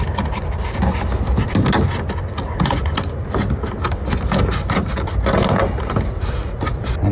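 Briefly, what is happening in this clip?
Irregular clicks, taps and rustles of Romex cable being worked through the knockouts of a plastic electrical box.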